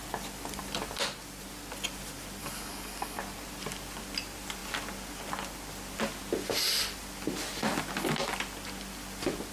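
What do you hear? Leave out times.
Screwdriver and hands working on the plastic housing of an old vacuum cleaner while the power cord is removed: irregular clicks, taps and knocks of tool and parts on hard plastic, over a faint steady hum.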